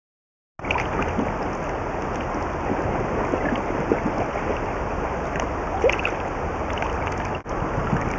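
Steady rush of river water with wind noise on a small camera's microphone, starting about a second in, with a few faint splashes and knocks.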